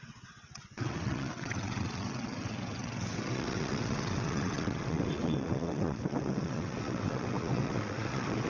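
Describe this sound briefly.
Ride noise from a moving motor vehicle: a low engine rumble and wind rushing over the microphone.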